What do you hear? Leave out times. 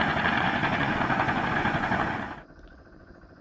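A motor engine running steadily and loudly.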